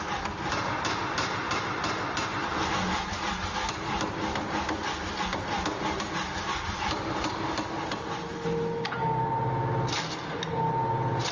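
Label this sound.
power hammer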